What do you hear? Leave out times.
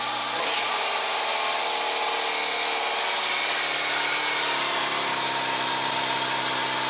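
Kawasaki Z900RS inline-four engine starting and idling through a newly fitted K-Factory CSR+ steel full exhaust, held at a high idle because it is cold.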